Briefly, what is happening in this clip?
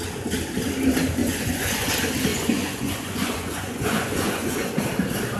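Autorack freight cars rolling past close by: steady noise of steel wheels on rail with irregular clacks and rattles from the cars.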